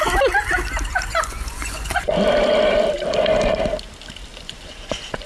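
Voices cry out briefly, then the sound turns muffled and underwater: water gurgling over a steady hum, followed by a quieter stretch with scattered sharp clicks.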